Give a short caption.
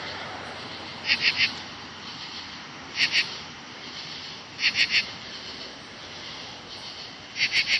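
Very loud night chorus of calling insects.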